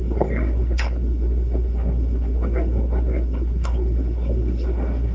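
A person chewing food with the mouth closed: soft, wet little clicks and squishes, with a few sharper ticks, over a steady low hum.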